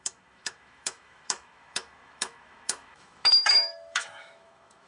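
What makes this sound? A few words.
hammer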